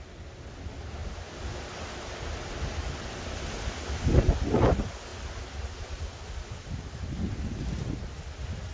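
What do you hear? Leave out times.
Gusty wind from Hurricane Ian rushing through the trees.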